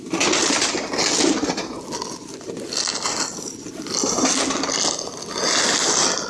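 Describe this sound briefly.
A flock of domestic pigeons feeding on the ground: cooing.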